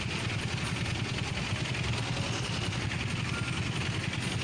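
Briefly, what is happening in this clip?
Motorcycle engine idling with a steady, rapid low pulse, heard from on the bike while it waits in traffic.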